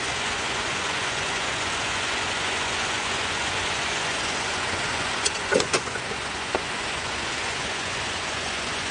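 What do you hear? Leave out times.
Steady hiss of rain. A few sharp clicks from hands working metal pipe fittings come through it.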